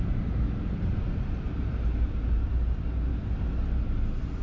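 Car driving on a paved road, heard from inside the cabin: a steady low rumble of engine and tyre noise.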